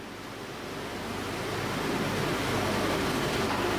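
Steady hiss of background noise with no distinct event, growing steadily louder.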